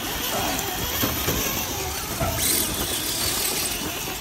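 A scale RC rock crawler's electric motor and gears whirring as it crawls over rusted metal and pine needles, with one sharp knock near the end.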